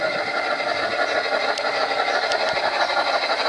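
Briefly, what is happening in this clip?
Gauge 1 model train, an MTH RailKing Erie Triplex locomotive with its freight cars, running along the garden track with a steady rattling and whirring of wheels and drive.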